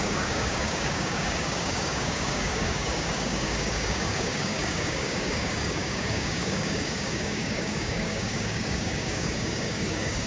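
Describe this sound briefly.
Steady rushing noise of an RC tugboat's brushed electric motor and propeller running as it cruises, mixed with the wash of river water.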